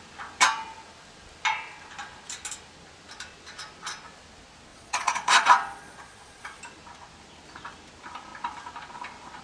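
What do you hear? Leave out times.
Steel Smith machine frame parts and bolts clinking and knocking as they are handled and fitted together: scattered sharp taps, some with a short metallic ring.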